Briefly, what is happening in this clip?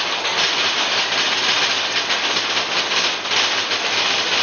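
Mine-train roller coaster running fast along its track in a dark tunnel: a loud, continuous rumble and clatter of wheels with rushing air.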